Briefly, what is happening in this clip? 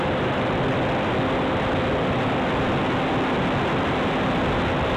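Loud, steady wind rush over the microphone of a camera riding on a flying Gee Bee RC plane.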